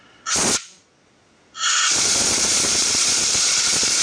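Compressed-air blow gun with a choked-down nozzle: a short blast about half a second in, then from about two seconds a steady, loud hiss as the air jet spins an apple held in the palm.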